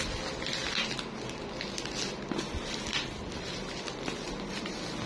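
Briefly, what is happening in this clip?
Bubble wrap crinkling and crackling as hands pull and press it off a boxed camcorder: irregular rustles with sharp crackles.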